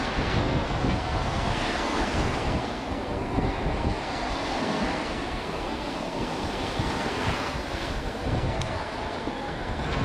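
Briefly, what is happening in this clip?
Small sea waves breaking and washing around in shallow water, with wind rumbling on the microphone.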